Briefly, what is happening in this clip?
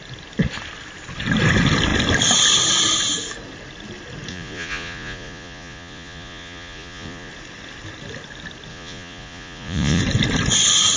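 Scuba diver breathing through a regulator.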